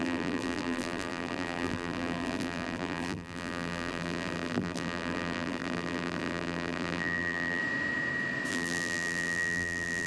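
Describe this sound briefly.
Stockholm Metro C14 train car standing at the platform, its ventilation and onboard equipment running with a steady hum.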